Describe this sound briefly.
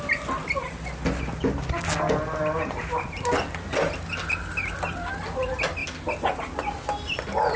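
A small flock of young chickens making many short, scattered calls as they feed, with a few sharp clicks in among them.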